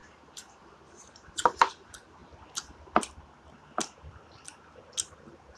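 Close mouth sounds of a person chewing crispy fried chicken: irregular short clicks and smacks, loudest about one and a half seconds in.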